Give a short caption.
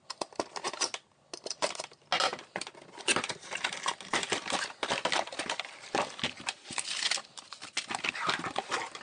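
Toy packaging being taken apart by hand: cardboard box and insert handled, plastic wrap and clear tape crinkling and tearing, and twist ties pulled loose, as a steady run of irregular rustles and small clicks.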